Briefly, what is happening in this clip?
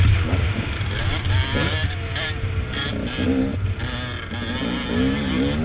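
Dirt bike engine heard from on the bike, revving up and down repeatedly through the gears as it rides a dirt trail, with wind rush on the microphone.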